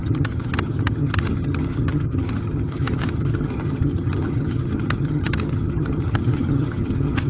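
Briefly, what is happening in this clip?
Steady low rumble of wind and tyre noise on the microphone of a camera riding along on a moving bicycle on an asphalt path, with frequent small clicks and rattles.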